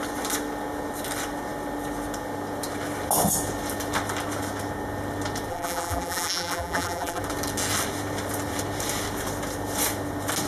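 Plastic vacuum-bag film crinkling and rustling as it is handled and a metal valve fitting is worked through it, with scattered light clicks and one sharp knock about three seconds in. A faint steady hum runs underneath.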